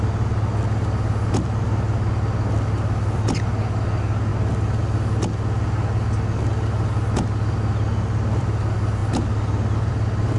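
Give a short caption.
Steady low rumble of a car's road and engine noise heard from inside while driving.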